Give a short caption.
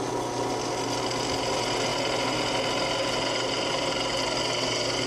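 Drill press running, its freshly hand-sharpened twist drill cutting into a metal plate.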